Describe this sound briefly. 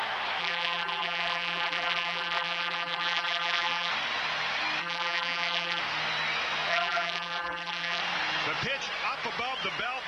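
Large stadium crowd cheering in a steady, unbroken ovation for a home run; many voices blend into one continuous roar.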